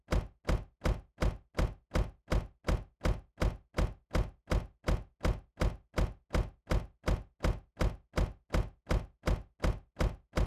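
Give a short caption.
Car door shutting with a thunk.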